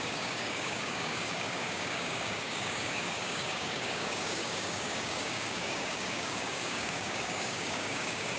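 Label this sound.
water flow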